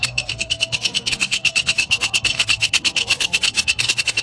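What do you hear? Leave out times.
Walang kecek bush cricket (katydid) calling: a fast, even train of rasping pulses at a high, ringing pitch, unbroken throughout.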